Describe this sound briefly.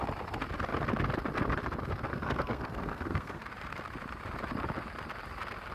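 Wind buffeting the microphone in gusts, a loud rushing noise that swells and eases.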